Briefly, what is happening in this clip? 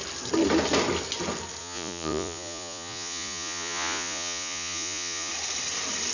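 Chicken and capsicum curry sizzling as it is fried down in an aluminium pressure cooker.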